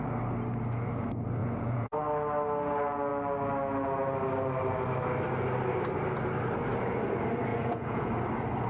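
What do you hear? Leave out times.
Piston aero engines of a B-17 Flying Fortress and its escorting fighters flying past in a steady drone.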